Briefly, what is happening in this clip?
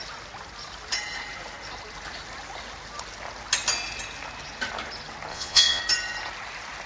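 Water pouring and trickling through a water clock whose figures tip watering cans. Several sharp metallic clinks ring on briefly, at irregular moments.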